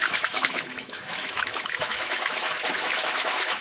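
Muddy water splashing and sloshing continuously as a hand swishes a plastic toy truck back and forth through a shallow puddle to wash the mud off.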